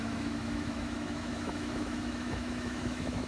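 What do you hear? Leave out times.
Swapped-in 1992 Ford Ranger truck engine powering a Bayliner runabout at speed.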